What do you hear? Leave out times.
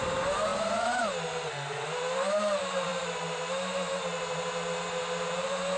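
FPV quadcopter's electric motors whining, the pitch bending up and down with throttle.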